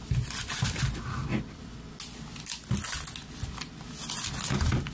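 Clear plastic packs of gouache jelly cups being handled and set down on a table: a string of irregular plastic clicks and knocks with some crinkling in between.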